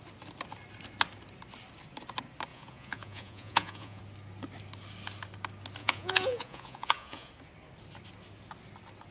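Small screwdriver clicking and scraping against the plastic screws and chassis of a toy RC car as it is worked on: a string of scattered sharp clicks and taps, a few louder knocks as the car is handled.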